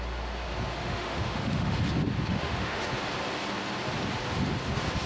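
Wind on the microphone: a steady hiss with gusty low rumbles from about one and a half seconds in.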